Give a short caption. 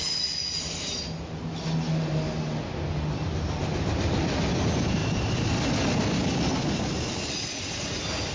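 Freight train autorack cars rolling past at close range: a steady loud rumble of steel wheels on rail, with thin high wheel squeals coming and going.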